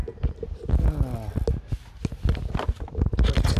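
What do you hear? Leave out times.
Handling noise on a phone's microphone: irregular rubbing, scraping and knocking as the phone is moved about.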